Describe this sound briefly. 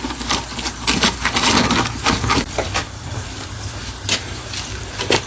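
Water splashing and dripping as live shrimp are scooped with a wire hand net and tipped into a plastic basket.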